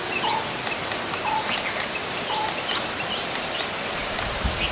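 Wild outdoor ambience: a bird repeating a short call about once a second over a steady high insect drone, with a brief low bump near the end.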